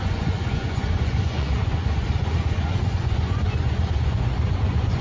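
Roadside traffic noise: a steady low rumble from vehicles moving slowly along the road, among them a passing golf cart.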